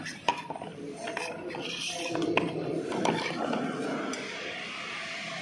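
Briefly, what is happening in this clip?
Plastic bottles knocking and clinking against each other and against a stainless steel turntable plate as they are set down and crowd together, a string of irregular sharp clicks and knocks over a steady background noise.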